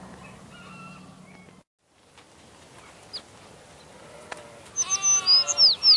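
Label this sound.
bird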